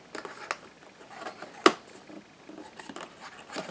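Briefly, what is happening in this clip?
Cardboard doors of an advent calendar being handled and flipped.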